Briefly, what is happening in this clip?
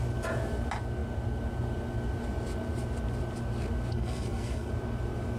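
Light clicks and rattles of small metal fan-motor parts being handled and fitted.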